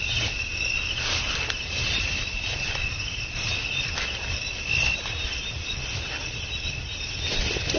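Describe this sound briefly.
Night insects, crickets by the sound of it, keeping up one steady, faint, high trill, with a few soft rustles and taps in between.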